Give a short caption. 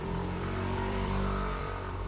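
A motor vehicle passing close by on the street.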